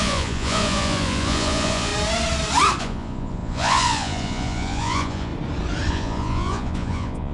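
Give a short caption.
5-inch FPV freestyle quadcopter's motors and propellers whining in flight, the pitch sweeping up and down with the throttle in repeated surges.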